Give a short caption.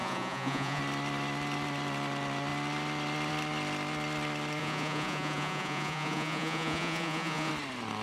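Small gasoline engine of a mini cultivator running at high speed while its tines churn up sod.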